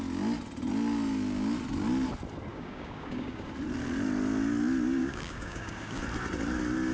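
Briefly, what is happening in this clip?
Dirt bike engine revving up and down again and again as the throttle is opened and closed on an enduro trail.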